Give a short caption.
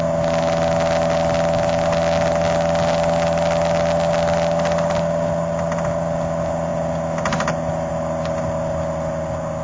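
Toyota AW11 MR2's four-cylinder engine, breathing through a TRD header and R6 titanium muffler, running under way with a steady exhaust note whose pitch drifts slowly with speed.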